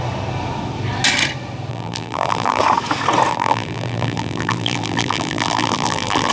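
A hand swishing and splashing through thick, murky water, with irregular sloshes and small drips, busiest in the second half.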